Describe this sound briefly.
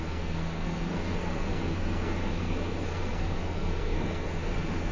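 Medium coach's diesel engine running under way.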